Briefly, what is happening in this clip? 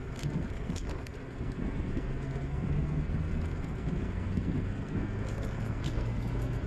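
Riding a scooter along a city street: a steady rumble of wheels on the road and wind.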